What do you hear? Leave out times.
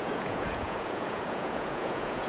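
Steady rush of moving water around a small boat, with a few brief knocks scattered through it.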